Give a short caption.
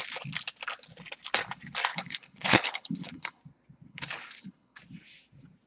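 Foil wrapper of a hockey card pack being torn open and crinkled by hand.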